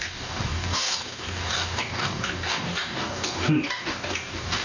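Close-miked wet squishing and scraping as a piece of fried food is dipped and swirled in sauce in a small plastic cup, with small clicks and rubbing of the cup throughout.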